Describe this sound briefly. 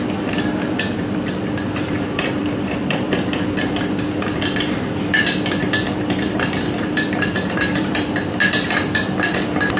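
A spoon stirring chocolate syrup into milk in a drinking glass, clinking against the glass.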